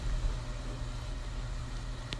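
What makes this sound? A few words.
ambient noise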